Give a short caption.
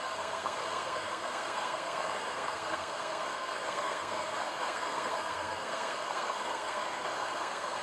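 A car driving steadily along a paved highway: even tyre, engine and wind noise, unchanging throughout.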